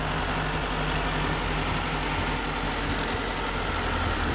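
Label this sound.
fire truck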